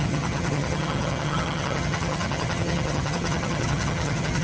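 A 21-carat Sailor fountain pen nib scratching faintly on Rhodia paper in many quick back-and-forth strokes, scribbling a dense patch of ink for a wetness test.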